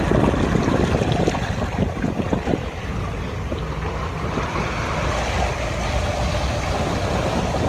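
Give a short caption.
Wind buffeting the microphone over the rush of water along a sailboat's hull as it sails through choppy water.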